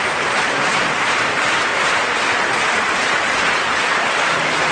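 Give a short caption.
Large theatre audience applauding.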